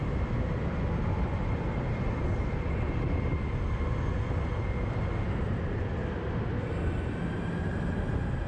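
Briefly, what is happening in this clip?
Go-kart engines running hard, their whine rising and falling in pitch as the karts speed up and slow down, over a steady loud rumble.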